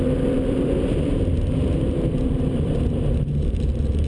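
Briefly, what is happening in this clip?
BMW 1 Series M Coupe's twin-turbocharged 3.0-litre inline-six, heard from inside the cabin, pulling hard under load on a fast lap. Its note rises and falls with speed through the corners.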